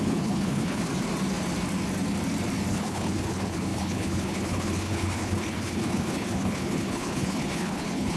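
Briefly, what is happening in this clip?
Small-block Chevy 427 V8 race engine with a solid roller cam, running steadily on an engine dyno at a constant idle speed, with no revving.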